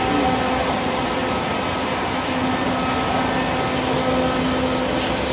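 Diesel engine of a Mercedes-Benz O500RS coach idling, a steady hum with a few held tones.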